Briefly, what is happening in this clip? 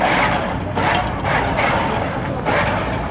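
Small toy-grade RC rock crawler's electric motor and gearbox running as it drives across rough concrete.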